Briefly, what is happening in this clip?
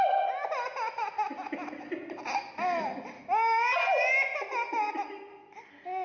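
A baby laughing in high, arching squeals.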